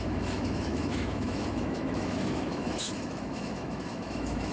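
Steady low background rumble, with one sharp click about three seconds in.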